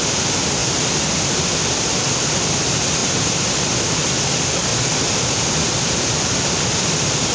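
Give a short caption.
Mountain torrent of silty water cascading over boulders, a loud steady rushing of white water.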